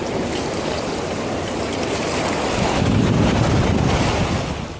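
Sea water washing around concrete tetrapods at the water's edge, with wind buffeting the microphone; a louder low rush swells up about three seconds in. The sound cuts off abruptly near the end.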